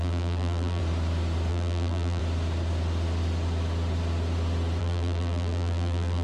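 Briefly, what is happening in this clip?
Steady drone of a Cessna 152's four-cylinder Lycoming O-235 engine and propeller heard inside the cockpit, running at an even power setting with no change in pitch.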